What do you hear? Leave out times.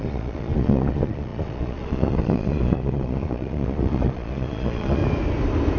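CSX double-stack container train's well cars rolling past close by: a steady, loud rumble of steel wheels on the rails, with a few sharp clicks now and then.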